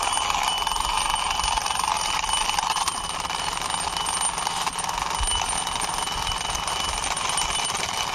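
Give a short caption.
Plastic push-along toy helicopter rolled by hand along a concrete ledge, its wheels and rotor gearing giving a steady, fast rattling whirr.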